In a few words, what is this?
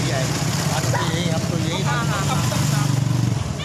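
vehicle engine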